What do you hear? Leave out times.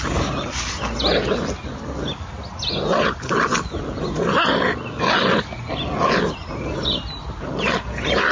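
Two pit bull puppies play-growling in short, irregular bursts as they tug and wrestle.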